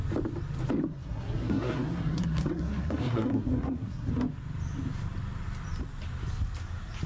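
A few knocks of a blue plastic drum's lid being pressed down and patted shut, over a steady low rumble.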